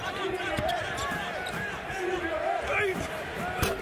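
Basketball game on a hardwood court: sneakers squeaking and the ball bouncing over a murmuring crowd, with one sharp knock near the end.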